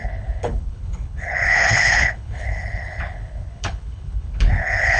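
A sleeping toddler snoring: slow, noisy breaths about every three seconds, two louder ones each lasting about a second, each followed by a softer breath.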